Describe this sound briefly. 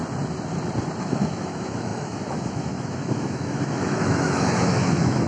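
Wind buffeting the microphone of a camera carried on a moving bicycle.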